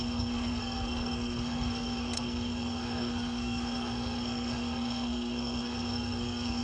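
A steady ambient drone of several held tones, a strong low hum with fainter high ringing tones above it, unchanging throughout, with one faint click about two seconds in.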